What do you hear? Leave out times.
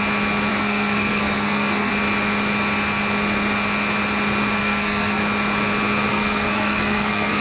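E-flite 450 860Kv brushless electric motor spinning a 10x5 propeller in cruising flight, a steady unchanging drone with a higher whine over rushing air, heard from a camera riding on the plane.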